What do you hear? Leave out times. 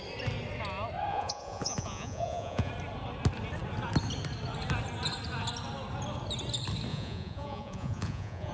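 Basketball bouncing on a hardwood court during live play, a series of sharp knocks as it is dribbled up the floor, under players' voices and calls in a large sports hall.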